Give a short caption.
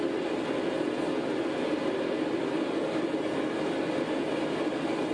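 Blacksmith's forge running with a steady, loud rushing noise, the fire kept going at welding heat.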